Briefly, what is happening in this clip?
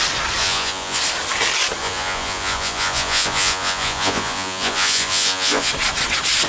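Foam applicator sponge rubbing over the hard black plastic engine-bay cover, working on protectant dressing in faint, quick back-and-forth strokes that come in bursts. A few light clicks of the sponge or fingers against the plastic.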